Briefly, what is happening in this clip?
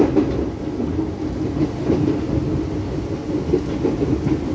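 Inside a Fujikyu Railway electric train running along the line: the steady rumble of wheels on rail, with a few sharp clacks over the track.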